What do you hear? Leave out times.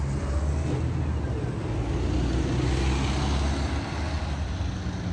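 LiAZ-6213.22 articulated diesel bus under way, heard from inside: a steady low engine hum with road noise.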